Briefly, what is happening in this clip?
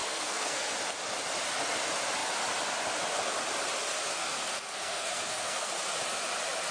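A thin free-falling waterfall splashing into a shallow rock pool: a loud, steady hiss of falling water whose tone slowly sweeps up and down.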